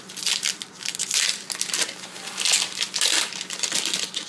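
A Bowman Platinum baseball card pack wrapper being torn open and crinkled by hand, in irregular crackling bursts, the loudest rips about a second and a half and three and a half seconds in, stopping near the end.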